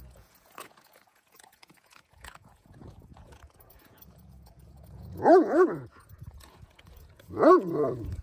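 Large shepherd dog giving two short, loud barking calls about two seconds apart, the first about five and a half seconds in, each rising and then falling in pitch, while dogs feed on raw meat.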